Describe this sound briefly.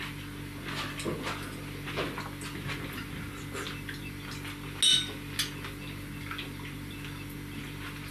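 Cutlery clinking and scraping on plates during a meal: small scattered clicks.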